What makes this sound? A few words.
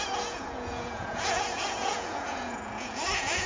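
RC car engine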